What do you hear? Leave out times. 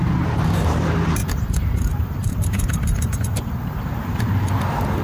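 Scattered light clicks and rattles of hand tools and spark plug parts being handled during a spark plug change, over a steady low rumble.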